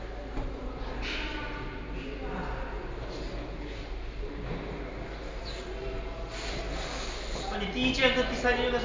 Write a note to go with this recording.
Voice conversations between staff, Construction workers are arranged exhibition, the third floor, The museum exhibition is arranged, Binaural recording, Zoom H6+ Soundman OKM II (Power Station of Art 20131201-1)